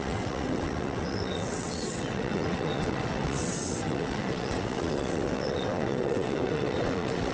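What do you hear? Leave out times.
NJ Transit electric push-pull train of Multilevel bilevel coaches rolling past at close range as it slows for its station stop, a steady rumble of steel wheels on rail.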